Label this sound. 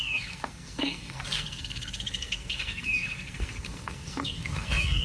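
bird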